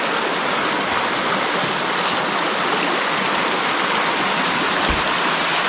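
Shallow stream rapids: water running steadily over and between rocks in a rocky creek bed, a constant babbling rush.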